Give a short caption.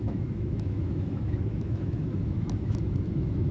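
Cabin noise of a Boeing 777-300ER rolling along the taxiway after landing: a steady low rumble from the wheels on the pavement and the GE90-115B engines at idle.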